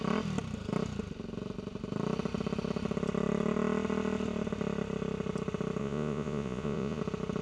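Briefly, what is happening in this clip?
Dirt bike engine running steadily.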